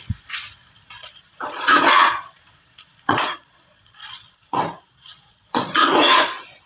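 A perforated metal spatula stirring and scraping cooked rice with potato around a non-stick frying pan. It comes as a string of separate scraping strokes, the longest about one and a half and five and a half seconds in.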